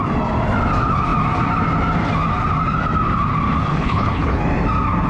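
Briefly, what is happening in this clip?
Electric go-kart driven hard on a smooth indoor track, its tyres squealing in a wavering tone through the turns over the kart's rumbling running noise.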